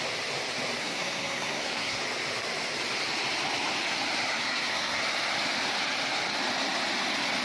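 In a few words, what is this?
waterfall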